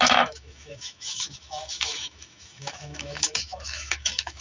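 Paper rustling and rubbing as journal pages and paper pieces are handled, with a brief loud scrape about a quarter second in and scattered light taps in the second half.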